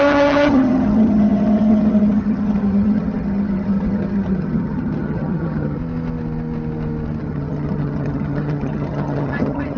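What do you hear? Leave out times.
Turbocharged Honda B16 four-cylinder engine heard from inside the car.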